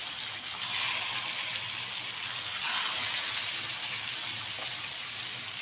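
Masala-marinated sankara (red snapper) fish pieces shallow-frying in hot oil in a pan, a steady sizzle.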